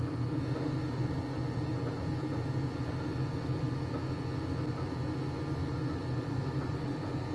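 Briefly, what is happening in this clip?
Weil-McLain gas-fired hot water boiler running, a steady burner rumble and hum with a faint high whine over it, the burner turned down on its gas valve to bring down high carbon monoxide.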